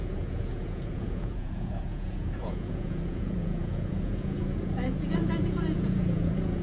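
A bus engine running close by: a steady low rumble that grows louder and more humming from about halfway through, with voices talking faintly underneath.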